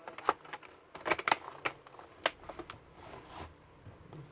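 Dell Inspiron 15 3000 laptop keyboard being pressed down into its palmrest: a string of sharp plastic clicks and snaps as it seats, thickest around one and a half seconds in, followed by a short soft rustle.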